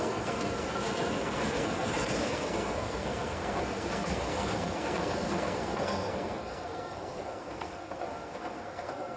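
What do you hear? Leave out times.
Hiroden (Hiroshima Electric Railway) tram passing over a river bridge.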